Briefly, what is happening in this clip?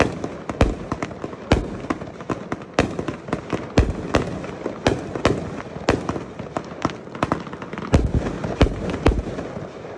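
Geisha consumer firework combination cake firing.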